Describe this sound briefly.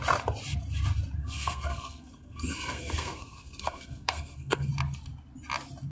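Ignition coil being twisted and rocked back and forth in its spark plug well: scattered small clicks and rubbing of plastic and rubber, with stretches of low rumble from hand movement. The coil's rubber boot is stuck on the spark plug and has not yet let loose.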